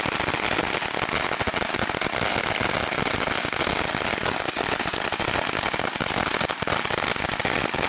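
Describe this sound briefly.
A roll of 4,000 firecrackers going off: a dense, rapid string of bangs with no gaps, starting abruptly and holding a steady loud level.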